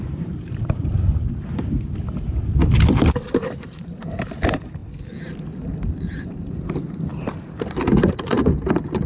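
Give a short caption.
Scattered knocks and clatter of gear being handled on a plastic fishing kayak, over a steady low rumble.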